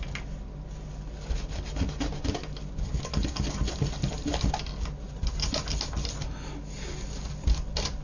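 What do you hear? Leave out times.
Scraping and scratching on a keyboard circuit board with a small hand tool, with irregular clicks and rubbing of hands across the board.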